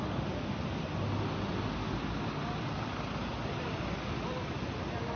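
Steady road traffic noise, an even rumble and hiss, with faint voices in the background.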